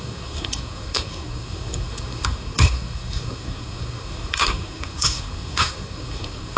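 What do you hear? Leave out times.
Lock pick working the pin stack of an Assa Ruko cylinder lock: faint irregular tiny clicks and light scratching as the pins are lifted against tension. The clicks come as the pins ride over the shelf-like edges of the Ruko's pins, which the picker reads as small bits of progress.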